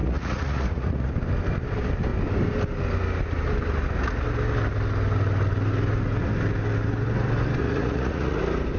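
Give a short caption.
Off-road motorcycle engine running under throttle while riding on loose gravel.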